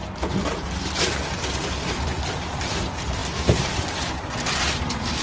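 Plastic wrapping crinkling and foam packing rubbing and creaking as a plastic-wrapped taillight is handled and pulled out of its box, with one sharper click just before three and a half seconds in.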